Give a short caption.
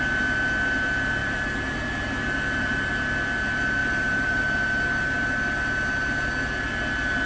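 Helicopter noise heard from aboard the helicopter: a steady drone with a high whine held over it.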